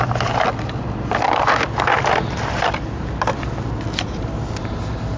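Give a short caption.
A cardboard box of match crackers being handled and opened: two bunches of scraping and rustling.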